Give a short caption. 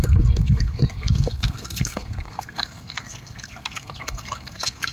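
Gray langurs chewing juicy fruit at close range: scattered wet clicks and smacks of eating.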